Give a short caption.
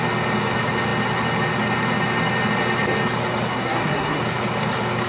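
Metal lathe running steadily while a twist drill in the tailstock bores a hole into the spinning part: a steady hum from the motor and drive with the scrape of the cutting and faint scattered ticks.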